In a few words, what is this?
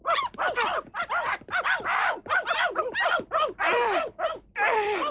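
dog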